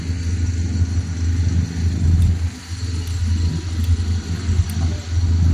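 Passenger train standing at the platform, its engine running with a steady low hum that swells and eases.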